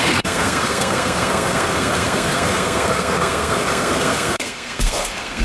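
Rain falling steadily: a heavy downpour for the first half second, then cutting abruptly to a softer, even patter, which drops again near the end. A few dull knocks sound during the last second or so.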